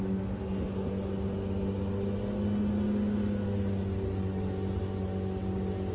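Suzuki four-stroke outboard motor running steadily at high throttle, pushing the barge up to speed, heard from inside the wheelhouse.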